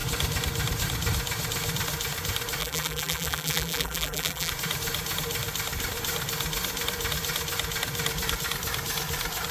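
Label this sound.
steam engine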